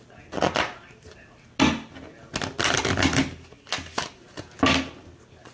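A deck of playing cards being handled on a tabletop: a run of sharp clicks and taps as the cards are shuffled, squared and set down, with a quick flurry of clicks about three seconds in.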